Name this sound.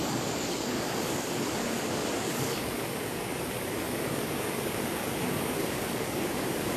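waterfall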